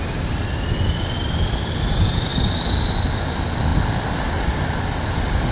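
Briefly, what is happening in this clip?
Electric RC helicopter spooling up.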